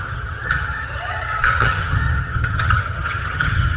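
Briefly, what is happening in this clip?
Ice hockey play on the rink: skates scraping the ice and several sharp clacks of sticks and puck, over a steady low rumble.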